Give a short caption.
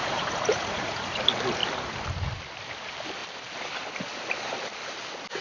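Rain-swollen river water rushing steadily over riffles, an even hiss of flowing current.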